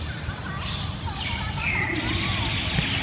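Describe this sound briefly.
Birds chirping again and again, with several short falling chirps, over a steady low rumble.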